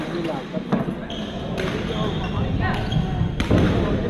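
Badminton rackets hitting a shuttlecock during rallies in a gym hall: several sharp hits, roughly a second apart, with shoes squeaking on the court floor.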